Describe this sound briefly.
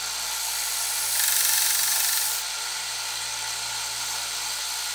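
Bench-top belt sander running, its narrow belt grinding the metal blade of a pruning saw.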